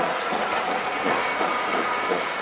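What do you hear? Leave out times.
Passenger coach wheels knocking over rail joints in a quick, even rhythm as a train of coaches rolls past on a curve, with faint thin squealing tones above it.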